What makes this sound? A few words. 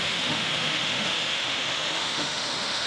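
rain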